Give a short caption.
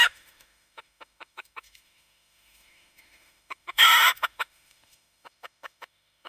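Red junglefowl hen calling.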